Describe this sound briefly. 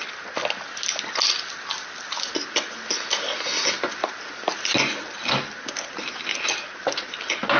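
A person biting and chewing soft, juicy baked buns close to the microphone: many short wet mouth clicks and smacks.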